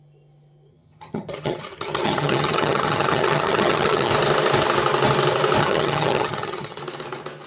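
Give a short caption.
Sewing machine stitching a seam through a nighty's cotton fabric.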